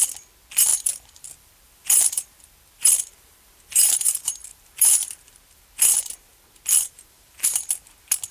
Keys rustling sounds.